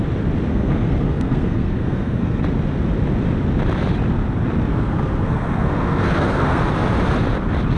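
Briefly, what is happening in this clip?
Heavy wind rushing over a bicycle-mounted camera's microphone as the bike descends at close to 30 mph.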